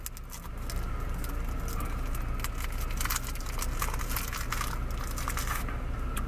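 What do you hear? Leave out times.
A plastic lollipop wrapper crinkles and crackles in short bursts as a Blow Pop is unwrapped.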